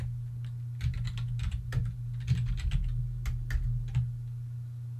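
Typing on a computer keyboard: a run of irregular key clicks that stops about four seconds in, over a steady low hum.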